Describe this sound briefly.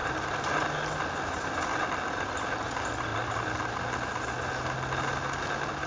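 Steady outdoor background hiss with a low hum that comes and goes, and a few faint, high bird chirps.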